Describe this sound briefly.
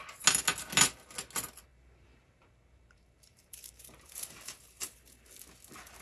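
Wood and plastic beads of a wraparound bracelet clicking and rattling against each other as it is handled.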